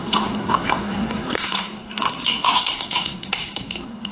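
King crab leg shell being cracked open with the teeth: a run of sharp, irregular cracks and crunches.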